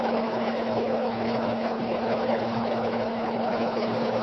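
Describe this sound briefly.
Bank of froth flotation cells running, their impeller drive motors giving a loud, steady hum with a constant whine.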